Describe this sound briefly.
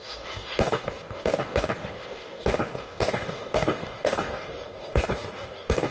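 Consumer fireworks going off in rapid series.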